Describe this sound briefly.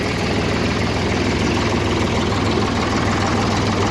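Eicher 485 HD tractor's three-cylinder diesel engine running steadily at a constant speed.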